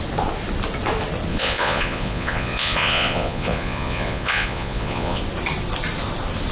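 Hand-eating sounds of Quaker-oats fufu being pinched and dipped into peanut butter soup with the fingers: scattered sticky, wet clicks and smacks, about five, the loudest about four and a half seconds in.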